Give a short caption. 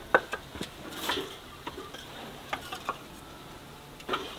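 Split firewood pieces being stacked by hand into a steel-framed rack: irregular light wooden knocks and clacks as logs are set down against one another.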